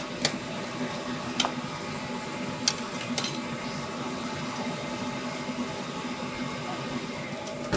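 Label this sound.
tongs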